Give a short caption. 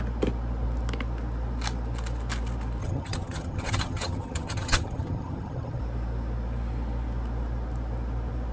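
A QiYi Tornado V3 M magnetic 3x3 speedcube turned at speed: two long runs of rapid clicking layer turns.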